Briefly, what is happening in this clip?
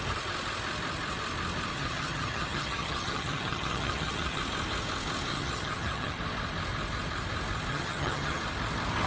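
A motor vehicle engine idling steadily.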